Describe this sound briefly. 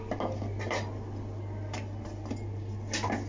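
Dough being rolled out on a metal rolling board: scattered knocks and clinks of the wooden rolling pin and hands against the board.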